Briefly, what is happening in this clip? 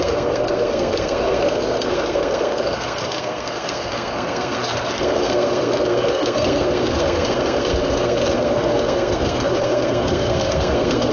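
Lincoln Idealarc 250 transformer welder humming steadily.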